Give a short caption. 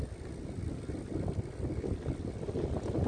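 Wind buffeting the microphone of a camera carried on a moving bicycle.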